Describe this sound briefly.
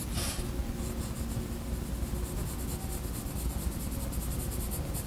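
Faber-Castell Polychromos coloured pencil scratching across sketchbook paper in runs of quick, short strokes with brief pauses, over a steady low hum.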